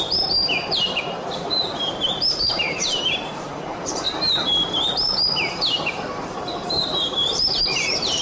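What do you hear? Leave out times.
Oriental magpie-robin singing loudly: repeated phrases of clear whistled notes that step down in pitch, broken now and then by buzzy rapid trills.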